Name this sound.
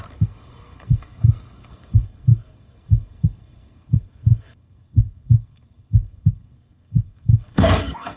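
heartbeat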